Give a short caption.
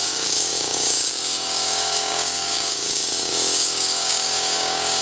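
Backpack two-stroke brush cutter running as its 40 cm metal blade cuts grass, the engine note wavering slightly as the blade sweeps.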